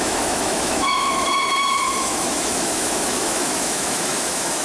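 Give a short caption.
LNER Peppercorn Class A1 steam locomotive 60163 Tornado passing through without stopping.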